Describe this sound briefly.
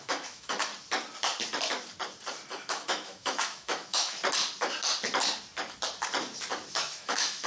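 Table tennis ball being struck back and forth with bats and bouncing on the table in a fast practice rally: a quick, steady run of sharp clicks.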